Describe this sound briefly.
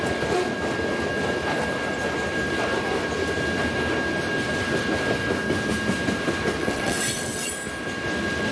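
BNSF covered hopper grain cars rolling past, their steel wheels clacking over the rail with a steady high-pitched squeal.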